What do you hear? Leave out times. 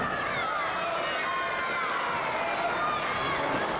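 Sports-hall sound of badminton play: rubber-soled shoes squeaking in short chirps on the wooden court floor, with sharp clicks of rackets hitting the shuttlecock, over a steady echoing babble of voices from the surrounding courts.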